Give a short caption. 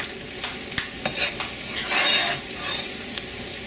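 Chopped onions, bell pepper and garlic sizzling in a dark roux as they cook down, while a spoon stirs and scrapes the bottom of an aluminum pot.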